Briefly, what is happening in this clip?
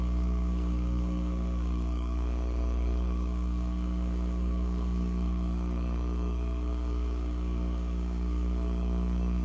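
Steady electrical mains hum with a stack of buzzing overtones, slowly wavering in strength and with nothing else over it.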